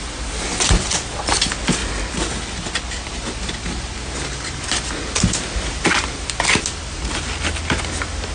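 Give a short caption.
Trading cards and a clear plastic card sleeve being handled: scattered light clicks, taps and short rustles of card and plastic.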